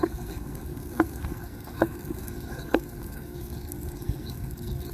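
Plastic pump sprayer being hand-pumped: the plunger handle gives a short, sharp squeak on each stroke, four strokes about a second apart, while water sprays from the wand.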